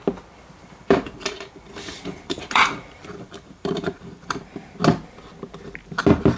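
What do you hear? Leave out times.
Irregular clicks, taps and light scraping of pistol grip panels and grip screws being handled and fitted to a Sig Sauer P229 frame, with a faint steady hum underneath.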